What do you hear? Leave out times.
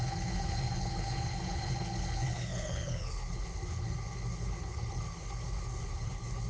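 Milling machine running with a steady motor and gear whine.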